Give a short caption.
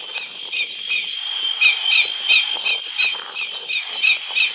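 Greater yellowlegs alarm call.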